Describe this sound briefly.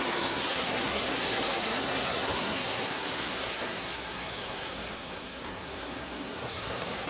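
Ocean surf.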